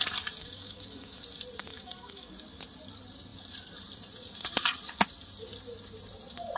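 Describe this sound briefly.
Dry-fried goat tripe in a metal pan still sizzling faintly while a metal spoon scrapes and clinks against the pan and plate as it is served out, with several sharp clinks.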